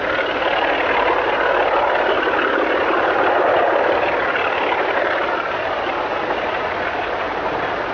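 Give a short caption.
British Rail Class 27 diesel locomotive's Sulzer six-cylinder engine working hard under load, hauling seven coaches up a 1 in 75 gradient.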